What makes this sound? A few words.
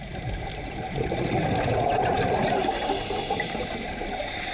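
scuba bubbles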